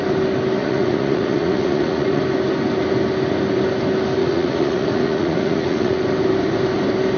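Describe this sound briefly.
A steady machine hum with an airy whoosh, held on one pitch, with a few light clinks of a metal ladle against the wok and plate.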